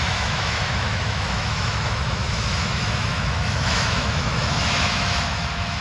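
Boeing 787's twin Rolls-Royce Trent 1000 turbofans running as the airliner lines up and begins its takeoff roll: a steady low rumble with a hiss of jet noise.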